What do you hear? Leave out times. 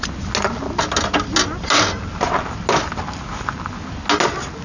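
Irregular sharp clicks and knocks of metal parts on a portable gas camp stove being handled at its gas canister fitting, with pauses between them.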